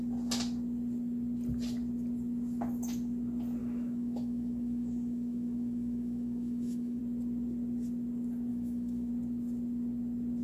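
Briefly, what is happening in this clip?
A steady low hum at one unchanging pitch.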